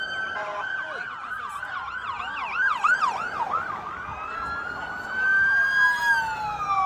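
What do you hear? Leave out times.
Several police sirens sounding at once, slow rising-and-falling wails overlapping fast yelping sweeps.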